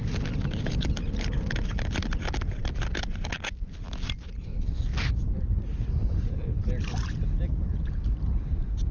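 Wind rumbling on the microphone and water sloshing against a kayak hull, with irregular clicks and knocks throughout.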